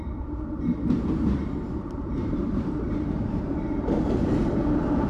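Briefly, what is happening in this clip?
Diesel-electric freight locomotives at the head of a long grain train approaching and pulling alongside. Their engine rumble and rail noise grow steadily louder.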